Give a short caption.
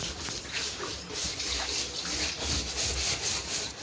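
Scrubbing the inside wall of a dirty plastic water tank.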